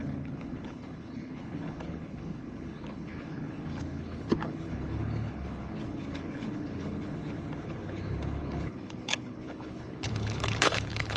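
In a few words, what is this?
ratchet wrench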